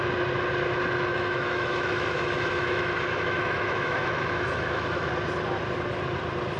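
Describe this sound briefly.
Train rolling past close by.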